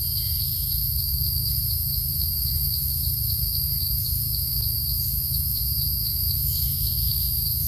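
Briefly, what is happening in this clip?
Steady, high-pitched drone of an insect chorus in forest, over a low rumble, with a few short chirps now and then.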